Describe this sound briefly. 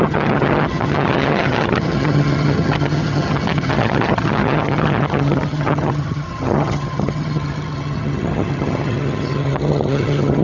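Motor scooter being ridden: a low, steady engine hum under heavy wind buffeting on the microphone.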